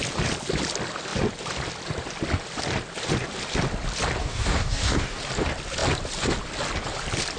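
Choppy lake water slapping irregularly against the hull of an inflatable boat, about two slaps a second, with wind buffeting the microphone.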